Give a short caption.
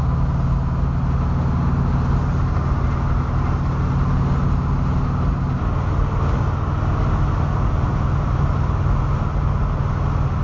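Turbocharged Subaru WRX flat-four engine in a VW split-window bus, running steadily at cruising speed, heard from inside the cab with road and wind noise.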